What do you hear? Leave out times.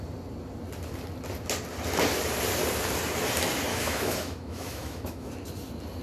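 Cardboard packaging and plastic tray of a boxed train set being slid out of the box.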